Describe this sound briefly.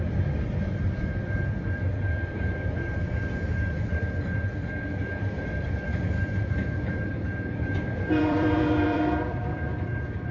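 TasRail freight train of container wagons and empty log wagons rolling past with a steady rumble of wheels on rail.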